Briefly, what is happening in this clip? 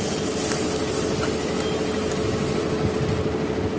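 Onions, tomato and ginger-garlic paste sizzling steadily in hot oil in a kadhai, frying down before the spices go in.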